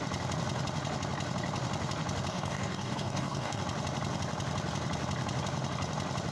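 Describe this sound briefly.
Engine of a towable concrete mixer running steadily.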